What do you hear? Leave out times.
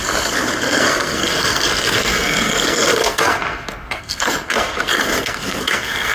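Skateboard wheels rolling on asphalt, with sharp clacks from the board's tail popping and the board landing, repeated many times. The sound is broken by a few abrupt gaps.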